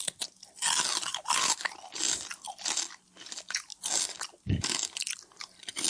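Crispy air-fried pork belly crackling being bitten and chewed: a run of sharp, irregular crunches, about two a second, as the crisp skin breaks between the teeth.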